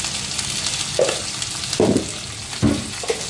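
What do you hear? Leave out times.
Drumstick (murungakkai) pieces and sliced shallots sizzling in oil in a kadai: a steady frying hiss.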